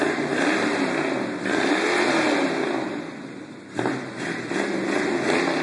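A 1977 Ford pickup's big-block V8, cold-started after sitting about two months, running loudly out of a side-exit tailpipe. It is revved up and back down, then blipped again about three and a half seconds in.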